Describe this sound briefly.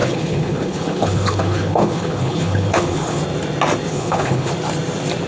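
Wooden spatula stirring thickening milk in a pan.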